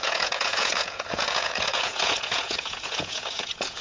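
Footsteps crunching through dry fallen leaves, with irregular crackling and a few louder crunches about a second apart.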